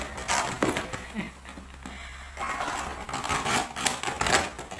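A kitten's claws catching and scratching on cloth as it climbs: a string of faint, irregular scratches and rustles.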